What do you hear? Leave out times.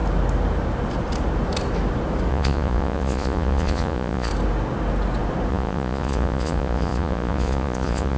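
Knife scraping the skin off a piece of fresh ginger in short, irregular strokes, over a steady low hum.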